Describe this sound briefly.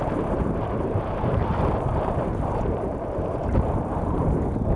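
Wind buffeting an action camera's microphone: a steady, uneven low rushing noise.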